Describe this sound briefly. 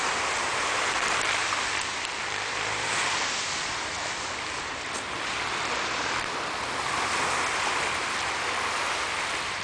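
Small sea waves breaking and washing onto a sandy beach.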